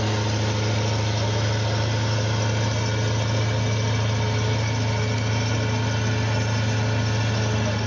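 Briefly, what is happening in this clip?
Alvis Saladin armoured car's Rolls-Royce B80 straight-eight petrol engine driving off.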